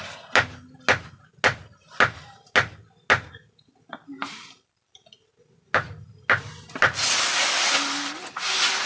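Sharp knocks on the board under a cement pot mould, at a steady beat of about two a second. After a pause come three more knocks, then a rough rubbing, scraping hiss near the end.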